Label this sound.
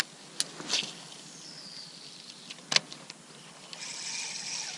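fishing gear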